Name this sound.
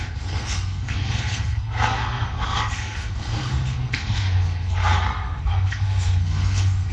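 breathing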